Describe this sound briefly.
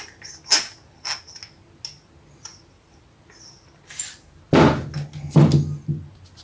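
Handling noise from two plastic-bodied Celma electric drills: scattered clicks, knocks and rattles as they are turned over in the hands.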